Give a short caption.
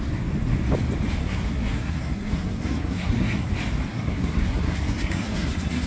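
Freight train passing, its wagons rumbling steadily with wheels clacking over the rail joints.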